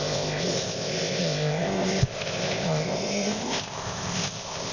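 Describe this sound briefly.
Shindaiwa RK3026-PT 25.4 cc two-stroke brush cutter running while mowing tall grass. Its engine pitch rises and falls continuously as the throttle and cutting load change, over a hiss of grass being cut, with a few sharp ticks.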